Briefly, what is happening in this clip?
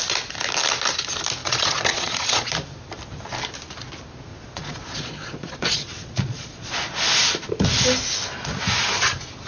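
Plastic wrapping being torn open and crinkled off packaged stationery.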